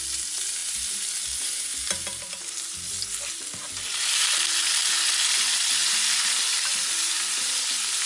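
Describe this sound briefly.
Chopped tomatoes and spices frying in hot oil in a frying pan.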